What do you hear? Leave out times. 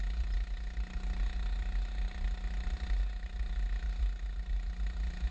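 Junior sprint car engine running hard on a dirt oval, heard from a camera mounted in the car's cage, over a heavy constant low rumble.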